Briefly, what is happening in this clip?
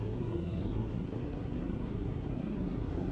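Motorcycle running steadily at riding speed, its engine and the wind and road noise making a constant low drone.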